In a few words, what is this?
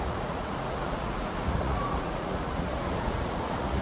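surf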